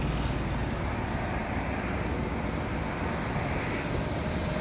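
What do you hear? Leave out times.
Road traffic noise, a steady rush that swells and eases as vehicles pass.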